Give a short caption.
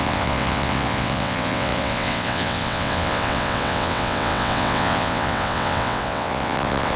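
Scania articulated lorry's diesel engine running at low revs as the truck manoeuvres slowly past, loud and steady.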